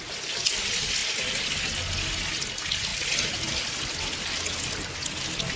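Liquid pouring out of the cell openings of an upturned lead-acid battery in several thin streams, splashing into a pool of water below.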